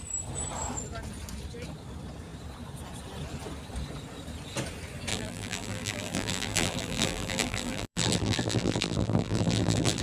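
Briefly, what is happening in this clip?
Vehicle engine and tyres rumbling as it climbs a mountain road, heard from inside the cabin.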